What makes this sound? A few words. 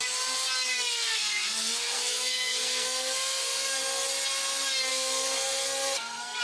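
power tool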